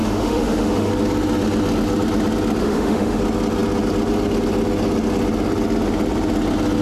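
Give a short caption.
Homemade V12 race engine idling steadily through open, unmuffled exhaust headers.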